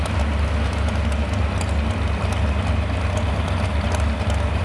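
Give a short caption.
Modified 4x4 pulling truck's supercharged engine idling loudly through open exhaust stacks, a steady deep rumble with no revving, while hooked to the sled waiting to start the pull.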